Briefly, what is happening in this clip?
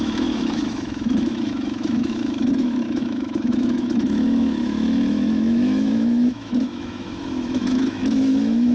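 Dirt bike engine running on a trail ride, its pitch rising in short rev surges several times and falling back as the throttle is eased.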